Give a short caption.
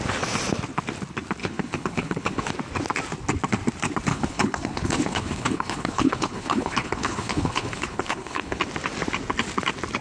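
Shod horse's hooves striking a hard-surfaced lane in the rack, an even lateral four-beat gait, giving a quick, steady run of hoofbeats.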